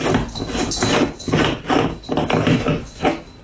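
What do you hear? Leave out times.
Aluminium moka pot being unscrewed by hand: a quick run of scraping, grating clicks from the threads.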